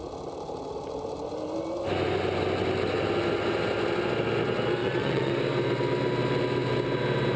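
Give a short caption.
Engine of a quarter-scale Vario radio-controlled Ecureuil helicopter starting and running up. The sound grows steadily louder and rises in pitch as the rotor spools up.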